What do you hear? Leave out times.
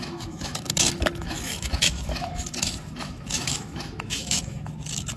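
A small metal blade scraping and shaving a dry, crumbly bar held in the hand: short gritty scraping strokes.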